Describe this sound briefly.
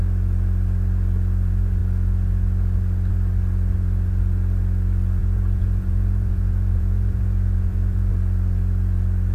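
Steady low electrical mains hum made of several fixed tones.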